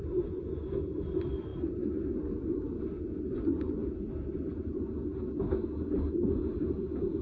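Southeastern Class 395 electric train heard from inside the passenger cabin while running: a steady rumble of wheels on the track with a constant hum, and a few faint ticks.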